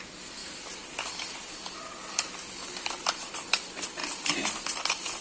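Light, irregular clicks and scrapes of a spin-lock collar being screwed down the threaded steel handle of a dumbbell, faint at first, then coming faster about halfway through.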